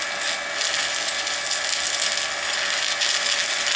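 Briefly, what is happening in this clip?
Stick (MMA) welding arc crackling and sizzling steadily as a small inverter welder set to 102 amps lays a bead on steel plate.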